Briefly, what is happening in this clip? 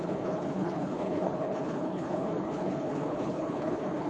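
Elgar SW3500A unit running: a steady whirring machine noise with a hum.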